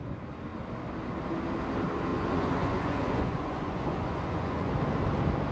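Tarumi Railway Haimo 295 diesel railcar pulling away, its diesel engine working under load with steady engine tones, growing louder as the car moves past.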